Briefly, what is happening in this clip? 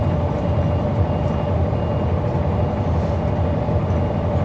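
Caterpillar C9 ACERT diesel of a 2004 Neoplan AN459 articulated bus running steadily, heard from inside the passenger cabin as an even drone.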